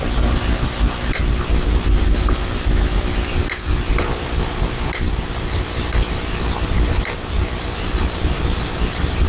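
Computer mouse button clicking, about six sharp single clicks a second or so apart, over a steady low hum.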